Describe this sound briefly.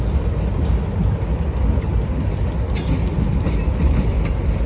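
Diesel locomotive running with a steady low rumble, with a few faint clicks over it.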